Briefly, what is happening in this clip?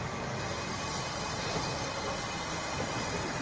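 Ivatt Class 2MT 2-6-0 steam locomotive moving along yard tracks towards the listener, growing a little louder as it draws near.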